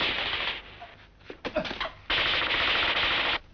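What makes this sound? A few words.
gunfire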